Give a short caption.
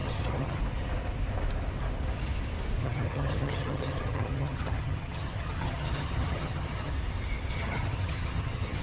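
Freight train wagons rolling past: a steady heavy rumble of steel wheels on the rails, with short high wheel squeals now and then.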